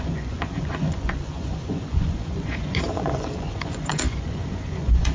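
Scattered light taps and clicks of a wooden popsicle stick and fingers working on a wooden tabletop, with one sharper click about two-thirds of the way through.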